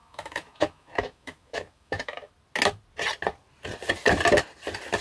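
Small scissors snipping through cardstock in a run of short cuts, about three a second, loudest and quickest around three and a half seconds in.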